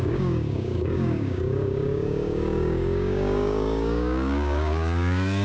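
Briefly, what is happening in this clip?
Loud Yamaha MT-03 parallel-twin engine through an SC-Project full exhaust. It first runs at low revs with the throttle rising and falling.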